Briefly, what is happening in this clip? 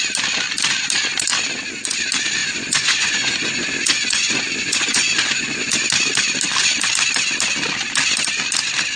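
Motorized toy trains running, with a steady high motor whine and rapid, uneven clicking from their wheels and gears.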